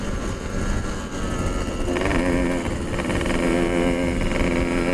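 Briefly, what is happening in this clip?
Two-stroke Yamaha motorcycle engine heard from the rider's seat while riding, revving up through the gears. The engine pitch climbs.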